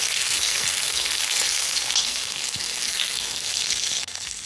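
Pork chunks sizzling in hot oil in a cast-iron kazan, stirred at first with a metal spatula, with one sharper click about two seconds in. The sizzling drops off near the end.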